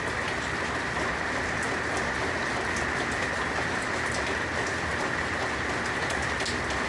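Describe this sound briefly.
A steady even hiss with many scattered light ticks, a pattering like rain on a surface.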